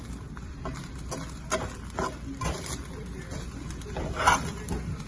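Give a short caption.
Spoon stirring and turning fried rice in a pan.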